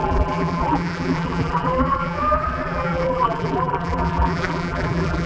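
Loud steady engine and propeller drone heard inside a skydiving jump plane's cabin, with a voice holding one long, slowly rising and falling shout over it. It cuts off suddenly just before the end.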